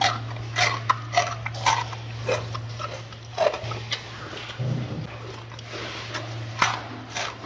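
Gorilla chewing lettuce, with irregular crunches about two or three a second.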